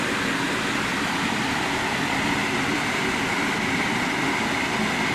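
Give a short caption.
Stream water running steadily over stones, an even rushing that holds without change.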